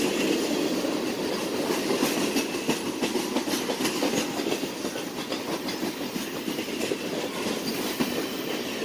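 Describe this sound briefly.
Freight cars of a mixed freight train rolling past close by: a steady rumble of steel wheels on rail, with clickety-clack from the wheels over rail joints.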